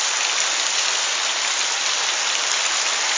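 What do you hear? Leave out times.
Heavy thunderstorm rain pouring down, a steady dense hiss that neither builds nor fades.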